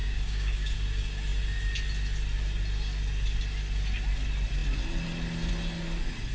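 Longline fishing boat's engine and line-hauling machinery running with a steady low hum while the line is hauled in, with a few light clicks from the gear. About four and a half seconds in, a second, slightly higher hum swells for a second or so and fades.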